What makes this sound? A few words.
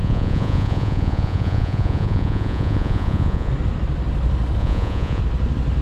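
motorcycle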